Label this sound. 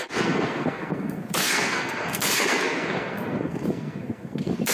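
rifle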